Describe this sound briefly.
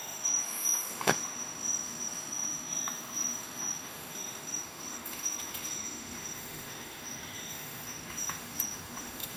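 Small metal parts being handled: scattered sharp clicks and light scraping over a steady hiss with a thin high whine.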